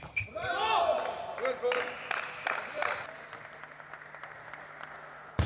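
Table tennis ball knocks as a rally ends, then a loud shout with a sliding pitch from a player who has won the point. Four sharp celluloid-ball knocks follow about a third of a second apart, and one louder knock comes near the end.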